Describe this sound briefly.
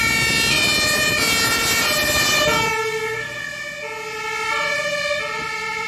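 Fire engines on an emergency run sounding the German two-tone siren (Martinshorn), stepping steadily back and forth between two pitches over diesel engine and tyre noise.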